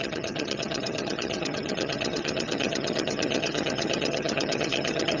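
Aixam Mega Multitruck's small diesel engine idling steadily with a fast, even beat.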